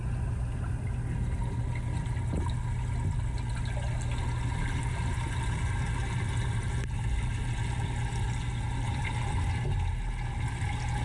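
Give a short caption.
Water sounds heard under water.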